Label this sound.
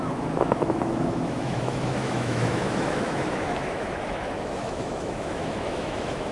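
noise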